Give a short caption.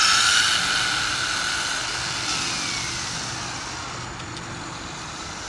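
Rlaarlo AK-917 RC car's brushless motor and tyres on asphalt as the car launches hard on a speed run. A high whine rises.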